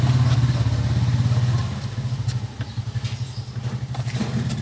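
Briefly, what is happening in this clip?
A motor vehicle engine running nearby.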